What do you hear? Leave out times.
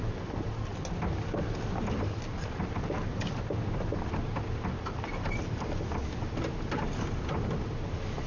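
Off-road 4x4 crawling slowly over deep ruts, its engine running at low revs, with frequent short knocks and rattles from the body and suspension as it lurches over the ruts.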